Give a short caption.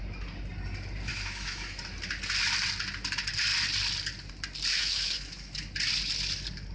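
Broad-bean frying line machinery running: a steady motor hum under a rushing hiss.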